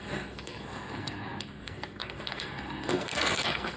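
Scattered light clicks and taps with soft rustling from gloved hands working paint along the edge of a canvas, with a louder rustle about three seconds in.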